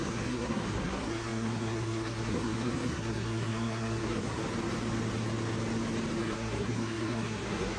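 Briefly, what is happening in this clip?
New York City subway train of R160 cars standing at the platform, its on-board equipment and air conditioning giving a steady hum with several low, even tones.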